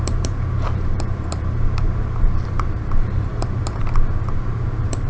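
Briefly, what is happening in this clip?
Irregular, scattered clicks of a computer mouse and keys, over a steady low hum.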